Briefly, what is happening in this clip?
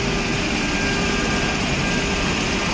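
A WAP-5 electric locomotive hauling an LHB rake pulls slowly out of the station: a steady whirring machine roar of its cooling blowers and traction motors, with a faint steady whine.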